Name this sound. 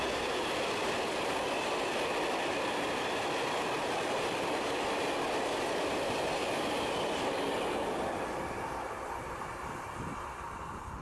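freight train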